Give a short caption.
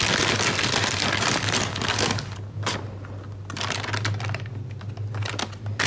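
Brown paper bag crinkling and tearing as it is opened and handled.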